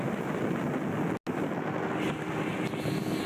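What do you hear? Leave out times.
Mercury 125 outboard motor running steadily at speed while towing a tube, under the rush of the wake and heavy wind buffeting the microphone.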